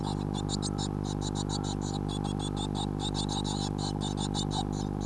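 Blue tit nestlings begging: a rapid run of short, high-pitched cheeps, several a second, as the parent feeds them. Under them runs a steady electrical hum.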